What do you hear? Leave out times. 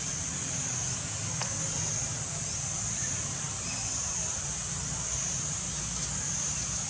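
Steady outdoor background noise: an even, high-pitched hiss over a low rumble.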